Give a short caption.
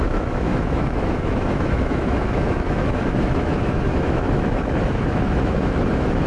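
Small commuter motorcycle riding at speed, its engine running steadily under heavy wind rush on the microphone.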